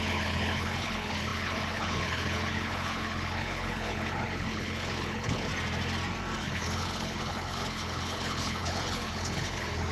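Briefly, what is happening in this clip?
Compact tractor with a front-end loader driving along a dirt trail, its engine running steadily at an even speed.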